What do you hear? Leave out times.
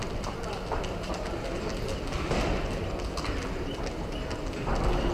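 Boxers' feet stepping and shuffling on the ring canvas.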